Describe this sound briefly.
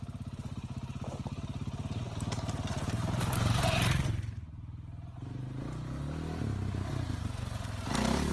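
Dirt bike engine running at low revs and slowly drawing closer.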